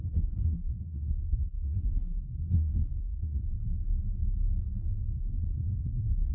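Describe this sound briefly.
Passenger train running on the rails, heard from inside the carriage: a steady low rumble with irregular clicks and knocks of the wheels over rail joints and switches through the station yard.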